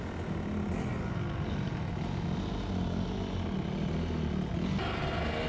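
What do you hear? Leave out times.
Dirt bike engines running on the move: a loud, unbroken engine drone.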